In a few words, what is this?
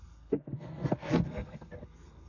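machine hum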